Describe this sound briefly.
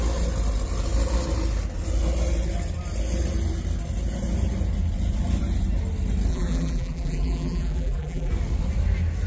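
Loud car-show din.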